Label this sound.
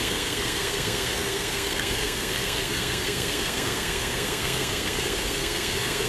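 fountain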